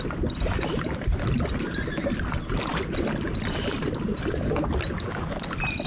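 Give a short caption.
Water lapping against a fishing kayak's hull, with small knocks and clicks of rods and reel being handled.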